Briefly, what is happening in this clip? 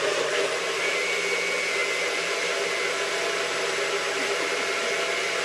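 NutriBullet blender switching on abruptly and running steadily at full speed, its motor whirring as it blends a smoothie of fruit, ginger and coconut milk.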